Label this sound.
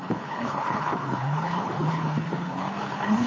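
car engine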